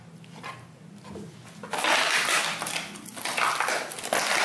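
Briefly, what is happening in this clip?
Siberian husky chewing an empty plastic drink bottle, the bottle crackling and crunching as it is crushed in the dog's jaws. The crunching comes in spells with short quieter pauses between them.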